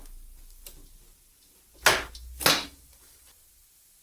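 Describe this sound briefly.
Scattered knocks and clunks as a dirt bike's seat is worked loose and lifted off the frame.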